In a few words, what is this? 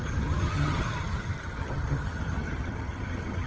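diesel engine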